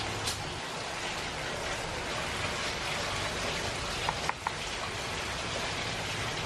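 Steady heavy rain. A metal fork clinks lightly against the plate a couple of times midway and several times in quick succession near the end.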